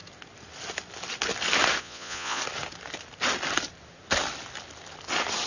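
Footsteps in dry fallen leaves: a handful of irregular steps, each a rustling crinkle of leaves, the loudest between about a half and one and a half seconds in.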